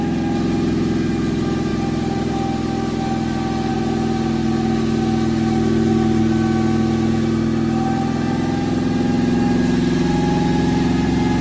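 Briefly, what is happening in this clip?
Dirt-track race car engine on a chassis dyno: idling.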